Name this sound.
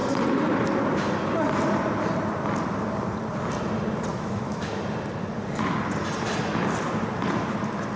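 tennis ball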